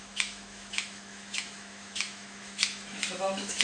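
Hairdressing scissors snipping through the ends of long hair: five crisp cuts about every half second as a straight line is trimmed across the back.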